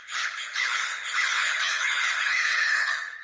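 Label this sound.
crow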